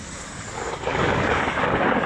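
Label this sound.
thunder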